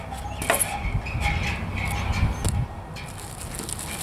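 Cardboard packing pieces and a plastic-wrapped aluminium flagpole section being handled during unpacking: light rustling with scattered clicks and knocks, one sharper knock about a second in.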